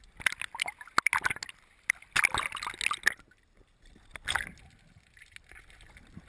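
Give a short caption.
Underwater spearfishing sounds: irregular knocks, clicks and scrapes as the speargun and its shooting line are handled and hauled in, with bubbles gurgling in the water.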